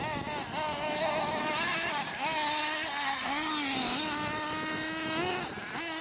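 Small engine of a Hong Nor Jammin CRT radio-controlled truggy revving up and down with the throttle, its pitch rising and falling again and again as the truck drives and climbs.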